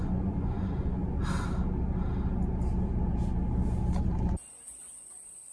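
A car's engine running with a steady low hum, heard inside the cabin, with two short breathy gasps from a woman early on. About three-quarters through, the sound cuts off abruptly to near silence.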